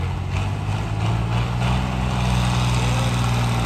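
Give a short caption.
Diesel farm tractor engines working under load, pulling a weight sled. First an International Harvester Turbo holds a steady note.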